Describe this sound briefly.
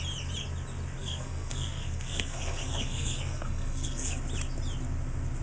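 Chickens peeping without pause in many quick, falling chirps, over a steady low hum. A few brief knocks stand out.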